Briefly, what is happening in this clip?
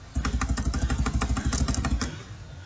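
Computer keyboard keys tapped in fast runs.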